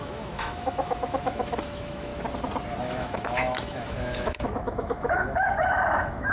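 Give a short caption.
Chickens clucking.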